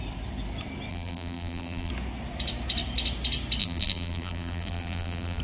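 Rural outdoor ambience: a steady low rumble with scattered high chirping calls, and a quick even run of chirps about halfway through.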